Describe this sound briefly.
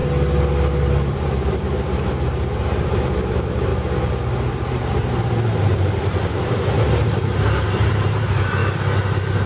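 A Cessna 150's four-cylinder Continental O-200 engine and propeller running at reduced approach power, heard from inside the cockpit with airflow noise.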